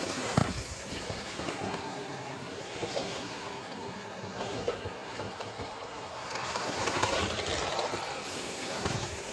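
Hornby OO gauge model trains running on the layout's track: a steady rattling whir of small wheels and motor, with occasional clicks as the wheels cross rail joints.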